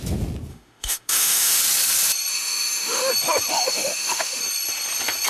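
Loud sizzling hiss of water hitting a hot pan as gyoza are steamed, breaking off for a moment about half a second in and then returning. From about two seconds in, a high, steady ringing alarm sounds over the hiss, with voices crying out.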